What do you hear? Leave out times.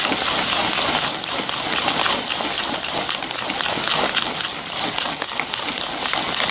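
A paper towel dampened with rubbing alcohol is being rubbed and scrubbed back and forth over a crinkly bag close to the microphone, making a continuous scratchy, crinkling rubbing sound. It is wiping old gasifier tar off the bag.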